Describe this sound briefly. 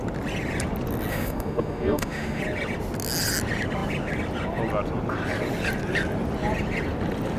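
Steady wind noise rushing on an action camera's microphone, with faint voices of other anglers under it.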